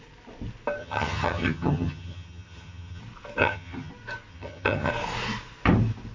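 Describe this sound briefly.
Wooden spoon stirring chicken, spinach and radish in a clay cooking pot, with irregular scrapes and knocks against the pot. The food sizzles faintly on high heat.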